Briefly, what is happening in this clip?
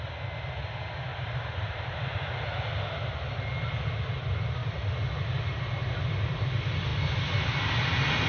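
Airbus A330-200 airliner's twin turbofan engines at takeoff power on the takeoff roll, the noise building as the aircraft passes close by, with a whine that slides down in pitch as it goes past.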